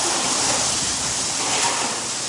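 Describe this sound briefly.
Steady hiss of water jetting from a hose spray nozzle and splashing onto a tiled floor, swelling briefly a couple of times.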